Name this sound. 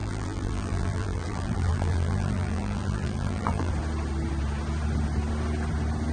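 truck engine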